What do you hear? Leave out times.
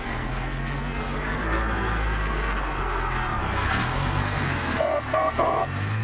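Vehicle engines running in a slow-moving queue at night, a low steady rumble that rises and falls.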